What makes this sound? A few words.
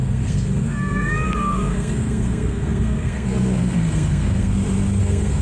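cat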